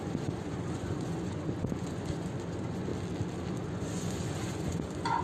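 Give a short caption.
Pav bread rolls frying lightly in a nonstick pan with barely any oil, giving a steady soft sizzle.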